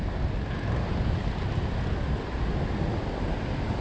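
Steady rush of churning white water, with wind buffeting the microphone.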